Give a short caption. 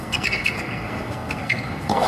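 Tennis rally on a hard court.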